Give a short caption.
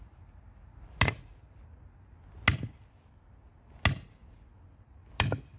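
Sledgehammer striking a steel splitting grenade (cone-shaped wedge) set in an ash log, giving sharp metal-on-metal clanks with a brief ring.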